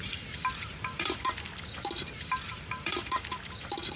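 Aluminium cooking pot knocking and clinking: about ten sharp metallic taps, several leaving a short ringing tone.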